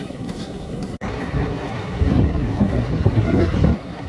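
Small wheels of an empty flat platform cart rolling over asphalt with a rattling rumble, starting after an abrupt break about a second in and growing louder over the last two seconds.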